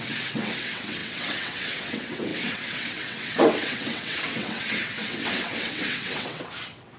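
Whiteboard duster rubbing over a marker whiteboard, erasing writing in quick repeated strokes, with a light knock about three and a half seconds in; the rubbing stops about six and a half seconds in.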